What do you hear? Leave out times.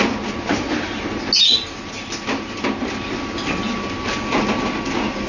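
Caged pet-shop animals calling: short sharp high bird chirps here and there.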